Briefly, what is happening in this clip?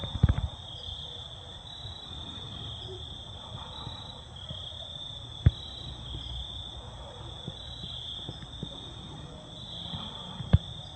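Insects chirping in a steady, pulsing high trill.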